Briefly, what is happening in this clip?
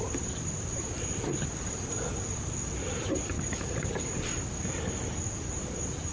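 Crickets chirring in one steady, high-pitched drone, with a few soft knocks now and then.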